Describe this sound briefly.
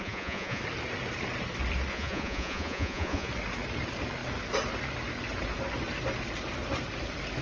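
Battered chicken thigh pieces deep-frying in a large wok of hot oil: a dense, steady crackling sizzle like rain, over a low steady hum.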